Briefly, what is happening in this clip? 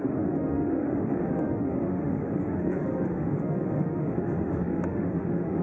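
Steady engine and rolling noise heard inside the cabin of an Airbus A320 on its landing roll along the runway, with a low engine hum underneath throughout.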